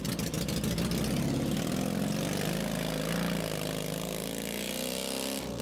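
Dnepr K750 sidecar motorcycle's side-valve flat-twin engine running under throttle as the rig pulls away through mud and drives off, getting gradually quieter as it moves away.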